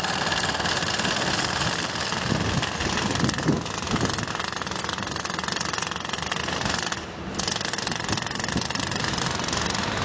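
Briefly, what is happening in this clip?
Heavy-construction noise: a jackhammer-like pounding over diesel engines of construction machinery and trucks running.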